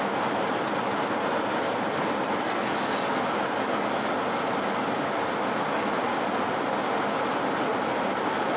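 Steady rushing airflow from a laboratory biosafety cabinet's blower fan. About two and a half seconds in there is light clinking as a wire cage lid with food pellets is handled.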